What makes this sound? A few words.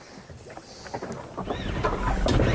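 boat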